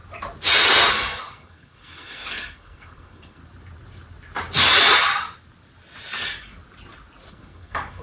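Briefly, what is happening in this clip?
A man breathing hard through a set of dumbbell reps.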